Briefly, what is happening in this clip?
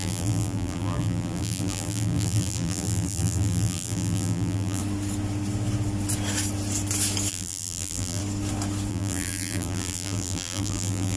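Soft rustling and rubbing of gloved hands handling and rolling thin lumpia wrappers, with a few light clicks, over a steady low hum.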